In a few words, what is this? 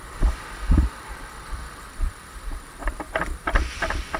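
footsteps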